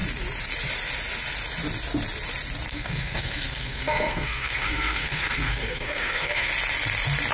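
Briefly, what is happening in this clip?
Pieces of fish frying in hot oil in a pan: a steady sizzling hiss with scattered sharp pops, swelling louder a few times.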